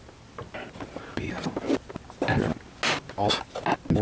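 Screwdriver and pliers scraping and clicking against a Stihl 180 chainsaw's plastic handle as tight rubber mounting plugs are pried out, in short irregular bursts with a sharp click about three seconds in.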